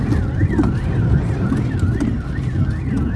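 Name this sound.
car alarm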